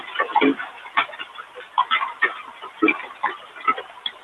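Rain dripping: irregular sharp taps of drops hitting a hard surface close to the microphone, a few a second.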